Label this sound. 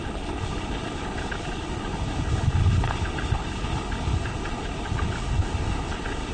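background noise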